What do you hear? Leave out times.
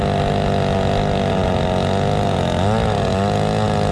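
Two-stroke chainsaw cutting through lake ice, running steadily at high revs.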